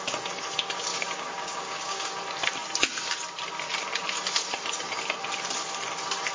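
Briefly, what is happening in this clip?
Industrial shredder running with a steady motor and gear hum, its steel cutter shafts turning empty.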